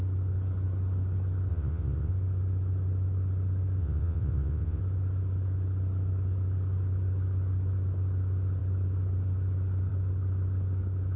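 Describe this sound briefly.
Passenger train running steadily, heard at an open carriage window: a loud, constant low drone with no break.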